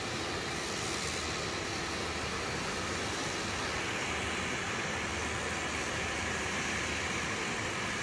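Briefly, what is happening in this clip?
Small twin-engine turboprop airplane on final approach and touching down, heard as a steady engine drone.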